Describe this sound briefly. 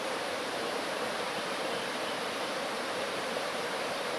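Shallow, rocky mountain stream rushing steadily over stones.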